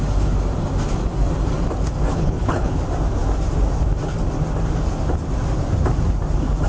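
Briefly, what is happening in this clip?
Moscow monorail train running along its elevated track, heard inside the car.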